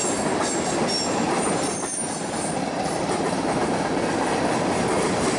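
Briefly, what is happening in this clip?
Norfolk Southern freight train rolling past, a steady noise of steel wheels on the rails.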